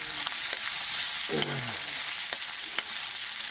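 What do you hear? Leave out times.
Meat frying in hot oil in a steel wok, sizzling.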